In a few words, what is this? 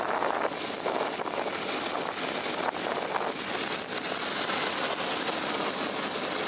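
aircraft engine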